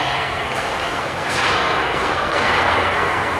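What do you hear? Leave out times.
Hockey skate blades scraping hard across rink ice in three sharp bursts, each trailing off in the arena's echo.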